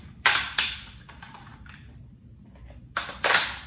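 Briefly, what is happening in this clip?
Metal clacks and sliding sounds of a gas blowback M4-style airsoft rifle being handled after a buffer swap.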